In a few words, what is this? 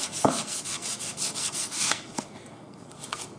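sandpaper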